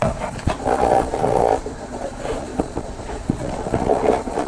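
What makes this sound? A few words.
cardboard box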